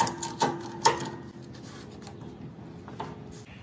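Ratchet strap buckle clicking as it is worked, a few sharp clicks about half a second apart in the first second or so.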